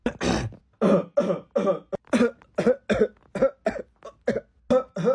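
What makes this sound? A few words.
cough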